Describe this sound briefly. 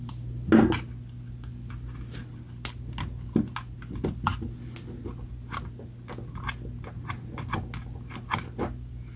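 Tweezers and small plastic and metal parts clicking and ticking as a model locomotive's Ringfield (pancake) motor is worked loose and lifted out of its truck.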